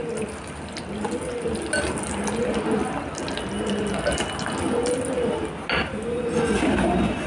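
Wire whisk stirring a thin flour, semolina and milk batter in a glass bowl: faint, rhythmic wet stirring strokes, slow to keep lumps from forming, with two sharp clicks.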